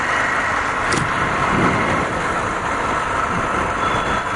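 Motorcycle engine running steadily while riding, with a brief click about a second in.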